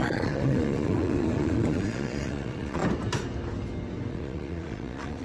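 Passenger train's sliding doors opening after the door button is pressed, with a short sliding rush over the first second or two. Two sharp knocks follow about three seconds in, over the train's steady low hum.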